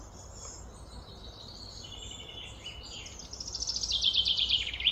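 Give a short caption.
Birdsong.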